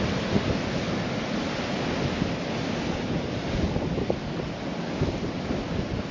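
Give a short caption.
Ocean surf washing onto a beach, a steady rush, with wind gusting against the microphone.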